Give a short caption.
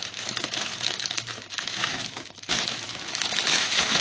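Shiny printed plastic gift wrapper crinkling and rustling as hands handle it, untie its ribbon and pull it off a large chocolate egg, with a couple of short breaks.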